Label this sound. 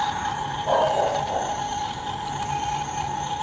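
toy motor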